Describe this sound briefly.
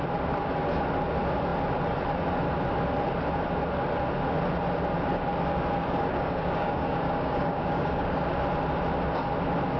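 Amtrak passenger train running at speed, heard from inside the passenger car: a loud, steady rumble of wheels on rails with a thin steady whine running through it.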